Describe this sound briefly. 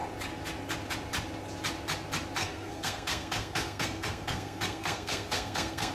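Kitchen knife finely chopping a shallot on a plastic cutting board.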